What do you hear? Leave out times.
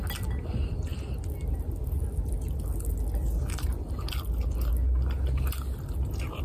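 Close-miked chewing and mouth sounds of a person eating fried rice with ham and egg.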